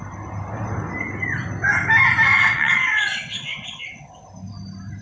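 Rooster crowing once: one long crow that builds, is loudest about halfway through, and fades out shortly after.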